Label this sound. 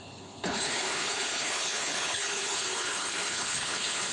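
table saw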